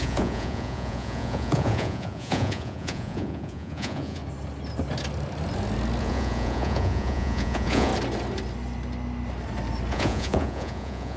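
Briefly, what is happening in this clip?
Automated side-loader garbage trucks dumping carts. First a 2016 Peterbilt 320 on green waste, with repeated sharp clanks and knocks as its arm tips the bins and the lids slam open.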